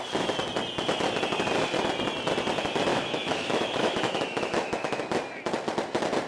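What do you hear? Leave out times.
New Year fireworks going off: continuous rapid crackling and popping, with three long whistles falling in pitch.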